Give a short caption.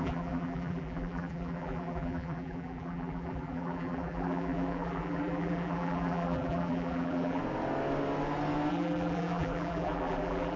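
Aston Martin GT4 race car's V8 engine at racing speed, revs climbing through the gears and dropping sharply under braking several times, heard from the cockpit.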